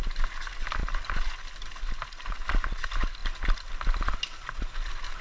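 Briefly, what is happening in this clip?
Mountain bike riding fast down a rough dirt forest trail, heard from a camera on the bike or rider: continuous rattling and clattering of the bike with frequent knocks over roots and rocks, tyres rolling on dirt, and wind rumbling on the microphone. Several heavier jolts stand out.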